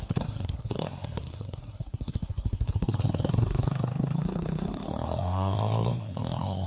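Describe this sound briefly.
Single-cylinder four-stroke engine of a 2002 KTM LC4 640 Duke II with an Akrapovic exhaust, thumping unevenly at low revs with a couple of quick blips as the bike sets off.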